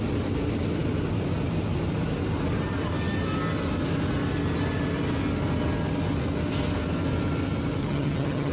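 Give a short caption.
Woodmaster Master-T4 five-axis CNC router running a job: a steady low machine hum as its spindle carves wooden chair seats and the head moves between the workpieces.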